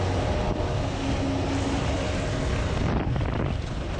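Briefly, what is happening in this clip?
Engine of a small Ferrari-styled speedboat running at speed on the sea, with wind buffeting the microphone and water rushing past the hull.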